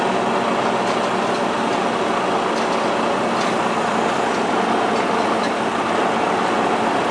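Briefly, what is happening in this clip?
Timber truck's diesel engine running steadily.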